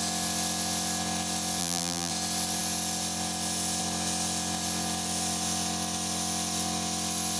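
Gravity-feed spray gun hissing steadily as it sprays finish onto a wooden tabletop, with a steady mechanical hum underneath.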